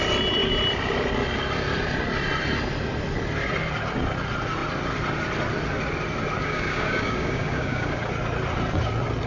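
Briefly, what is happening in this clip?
Motorcycle running steadily at low cruising speed, heard from the rider's seat: a continuous engine and road noise that holds the same level throughout.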